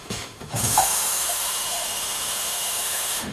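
Kitchen tap running for nearly three seconds as an empty soup can is filled with water, starting and stopping abruptly, with a few light clicks before it.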